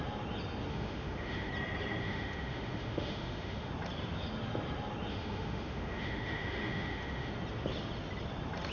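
Open-air ground ambience: a steady background hiss with faint high whistling tones that come and go twice, and one sharp click near the end.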